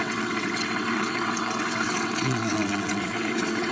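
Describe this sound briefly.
Pot of milky soup pasta boiling, bubbling steadily over a steady low hum, with a few faint clicks as slices of cheese are laid in with chopsticks.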